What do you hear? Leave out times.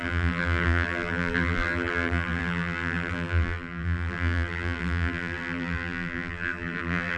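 Yamaha YZ450F's single-cylinder four-stroke engine revving hard, its pitch rising and falling through gear changes and throttle work over the ruts and jumps of a motocross track, heard from a helmet-mounted camera.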